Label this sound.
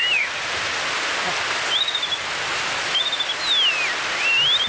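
songbird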